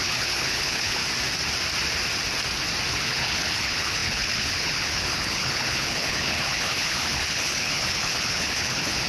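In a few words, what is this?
rain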